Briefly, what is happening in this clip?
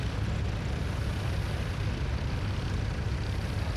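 Vintage tractor's engine running steadily while it pulls a mounted plough through the soil.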